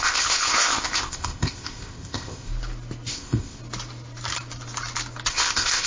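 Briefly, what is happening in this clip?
Foil trading-card pack wrappers being torn open and crinkled in the hands, with cards shuffled.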